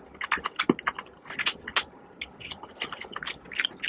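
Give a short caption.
Crispy fried chicken breading crackling and crunching close to the microphone as the pieces are pulled apart and bitten, with chewing, in a dense, irregular run of sharp crackles.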